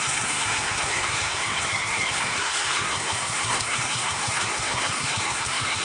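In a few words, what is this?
tractor engine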